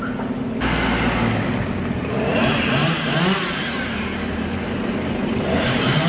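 Street traffic: motor vehicles running and accelerating past, their engine pitch rising around two and a half seconds in and again near the end.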